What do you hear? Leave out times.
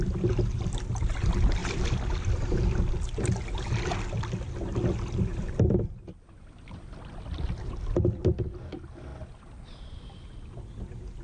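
Water swishing and splashing around a kayak as it moves down a swift river, over a low rumble of wind on the microphone.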